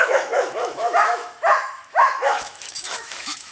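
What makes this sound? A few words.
dog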